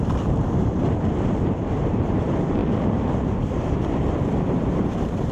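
Steady rumbling wind noise buffeting the microphone of a skier's body-worn camera during a fast straight run downhill.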